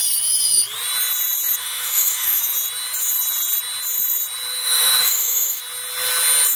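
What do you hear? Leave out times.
Dremel rotary tool running at high speed with a steady whine, grinding the plastic mounting ears off a small piezo speaker housing.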